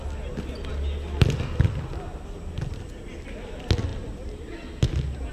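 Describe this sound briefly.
A volleyball being struck by players' hands and forearms in a rally on a sand court.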